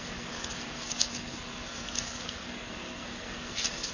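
Gloved hands working a tube sock over a plastic glue-pen body: faint rubbing with a few light clicks, over a steady room hiss.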